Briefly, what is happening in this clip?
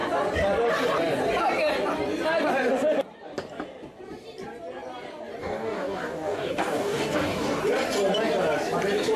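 Many voices talking at once: the chatter of a crowded restaurant.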